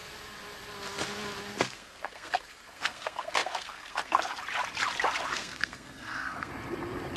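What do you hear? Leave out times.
Rustling and light crackling steps in long grass.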